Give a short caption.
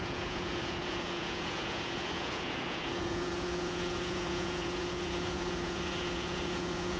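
Comer 50cc two-stroke kart engine at high revs, heard from the kart itself over a loud rush of wind and tyre noise.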